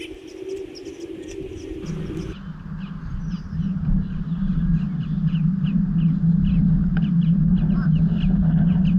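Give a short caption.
Fishing reel clicking in a quick, regular series as a hooked bass is reeled in.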